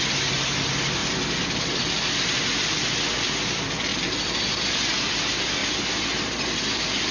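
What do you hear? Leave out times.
ESF30 sand-and-stone separator, a concrete reclaimer, running steadily: machine noise from its motor and drum with wet gravel rattling through and pouring from the stone outlet.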